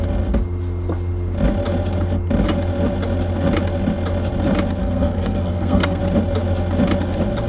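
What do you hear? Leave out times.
Cobra Class 3 leather sewing machine (harness stitcher) stitching through thick vegetable-tanned leather, a rapid steady run of needle strokes over a constant motor hum. The stitching stops briefly several times while the motor hum carries on.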